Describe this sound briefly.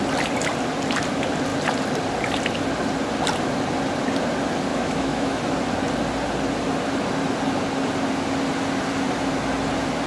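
Fish tank aeration and water flow.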